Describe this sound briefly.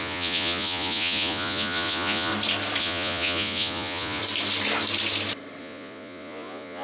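Shower running: water spraying and splashing on a person and the tiles, over a steady low hum.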